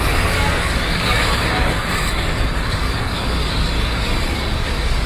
Tiehua Rd., Taitung City - Traffic Sound
Traffic Sound, in the Abandoned train station, Binaural recordings, Zoom H4n+ Soundman OKM II